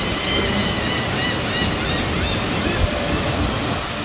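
Steady rush of surf breaking along the beach, with wind on the microphone. In the first half there is a quick run of about ten short, high chirps.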